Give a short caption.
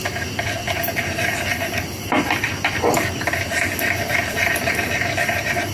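Metal spoon stirring in a small glass bowl, with a few sharp clinks of metal on glass.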